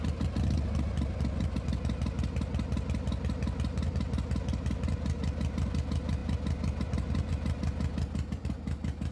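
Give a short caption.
A motor vehicle's engine idling steadily with a fast, even firing beat.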